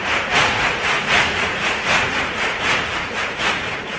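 Theatre audience clapping in unison at about two and a half claps a second, slowly dying away toward the end.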